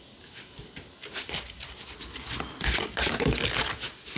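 A deck of tarot cards being handled and shuffled by hand: a run of quick flicks and slaps of card on card, densest and loudest about three seconds in.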